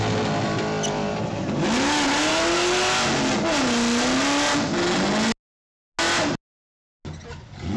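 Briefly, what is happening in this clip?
Drift cars revving their engines hard as they pull away one after another.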